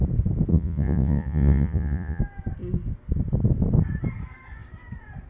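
A rooster crowing, a drawn-out call about half a second in and another near the end, over low rumbling and bumping noise.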